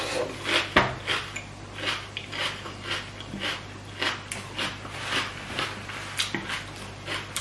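Close-up chewing of crunchy raw food (green papaya salad and vegetables): a string of short crunches, two or three a second, over a faint steady low hum.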